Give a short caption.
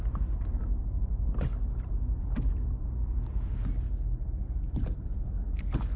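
Steady low rumble of wind buffeting the microphone over open water, with scattered light clicks and taps from the rod and spinning reel as a hooked fish is reeled in.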